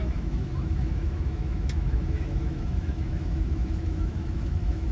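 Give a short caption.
Cabin sound of a Boeing 787-8 taxiing after landing: the steady low rumble of its GEnx-1B engines at idle and the airframe rolling over the taxiway, with a steady hum and a few faint clicks.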